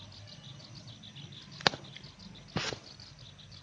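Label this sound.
spatula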